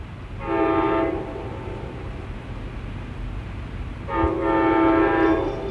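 Locomotive air horn on an approaching train, sounding two blasts: a short one about a second in and a longer one about four and a half seconds in, over a steady low rumble.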